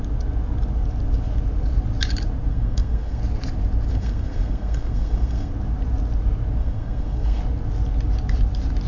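Small metallic clicks and scrapes of a precision screwdriver meeting a screw in a metal 3D-printer heater block, with gloved-hand handling noise over a steady low hum. One sharp click comes about one and a half seconds in, and a quick run of clicks near the end.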